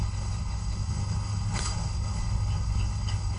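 A single crisp strike of a 9-iron on a golf ball, about one and a half seconds in, over a steady low rumble.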